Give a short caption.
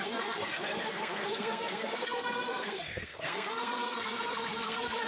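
Electric hand planer running and cutting along a toona wood plank.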